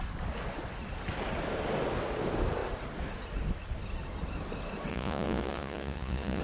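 Waves washing in on the shore, swelling and falling back a couple of times, with wind rumbling across the microphone.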